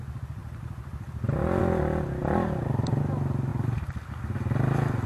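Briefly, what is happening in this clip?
Enduro dirt bike engines revving up and down as riders come through a muddy track.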